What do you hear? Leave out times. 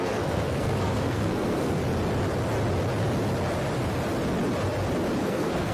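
Wind roaring over the camera microphone of a motorcycle ridden flat out in top gear, a dense steady rush.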